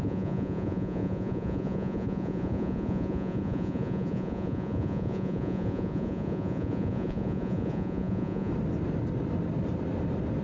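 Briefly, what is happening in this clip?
Steady in-flight cabin noise of an Airbus A320neo: a low, even roar of airflow and its CFM LEAP-1A engines, unchanging in level.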